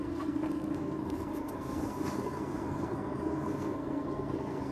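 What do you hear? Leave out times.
Mercedes-Benz Citaro facelift city bus's diesel engine idling steadily while the bus stands still, with a steady high whine held over the idle.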